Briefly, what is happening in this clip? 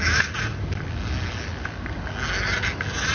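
Plastic toy cars pushed by hand across a tiled surface.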